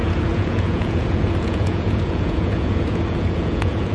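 Steady low hum of the many inflatables' blower motors, mixed with cars creeping slowly along the road.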